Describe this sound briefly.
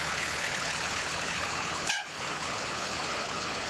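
Diesel farm tractors driving past one after another, their engines running under a steady wash of noise.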